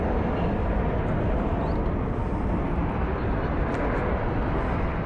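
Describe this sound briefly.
Steady outdoor background rumble, like distant traffic, with no distinct events.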